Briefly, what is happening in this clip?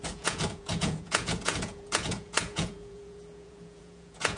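Royal manual desktop typewriter being typed on.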